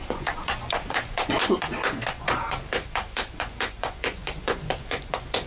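Hands patting corn dough into tortillas: a quick, even run of slaps, about five a second, as the masa is flattened between the palms.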